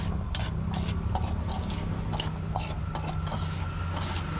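Metal spoon scraping and clinking against a stainless steel bowl as chickpea sundal is stirred and tossed, in a quick irregular run of short strokes. A steady low hum runs underneath.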